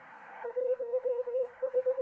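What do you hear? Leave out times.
Morse code (CW) signal received on the 15 m amateur band through a Kenwood TS-890 transceiver: a single steady tone keyed on and off in dots and dashes over constant receiver hiss.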